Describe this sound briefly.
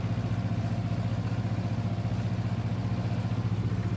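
Ursus C-330 tractor's two-cylinder diesel engine running steadily under load while pulling a plough, heard from inside the cab.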